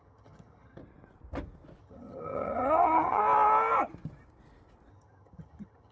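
A man's long, drawn-out roar, rising and wavering in pitch for about two seconds, in horror-monster style; a single sharp knock comes just before it.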